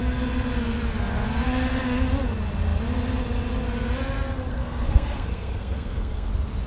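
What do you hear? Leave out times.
Whining buzz of the electric motors and propellers of small battery-powered radio-controlled aircraft flying overhead. The pitch rises and falls several times with throttle and passes.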